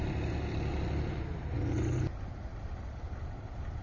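Kirovets K-701 tractor's heavy diesel engine running steadily with a deep, even hum. About two seconds in it cuts off suddenly, and a quieter, rougher low engine rumble follows.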